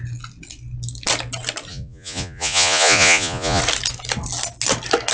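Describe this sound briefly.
Plastic wrapper on a Mini Brands capsule ball being torn along its perforated strip and peeled off.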